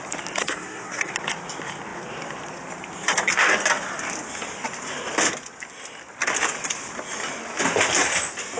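Clicking and rattling of a house door's knob and latch as the unlocked door is opened. The loudest clatter comes about three seconds in, a single sharp click about halfway through, and more rattling as the door swings and is passed through.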